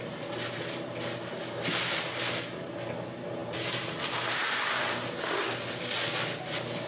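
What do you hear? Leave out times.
Honeycomb kraft paper wrap crinkling and rustling as it is pulled off a dispenser roll and scrunched by gloved hands.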